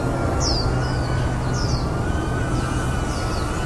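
Birds chirping outdoors in short, quickly falling notes, a few every second, over a thin steady whine that wavers a little in pitch, likely the micro drone's motors flying nearby.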